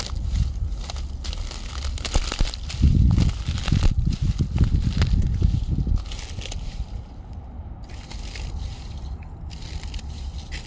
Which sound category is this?
Sound effects > Other